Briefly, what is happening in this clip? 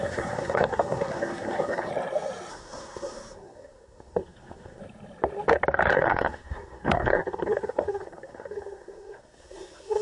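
A scuba diver breathing through a regulator underwater.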